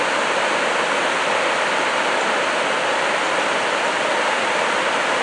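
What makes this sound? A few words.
river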